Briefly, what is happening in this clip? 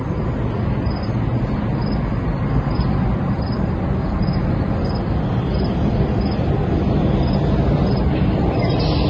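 Evening outdoor ambience.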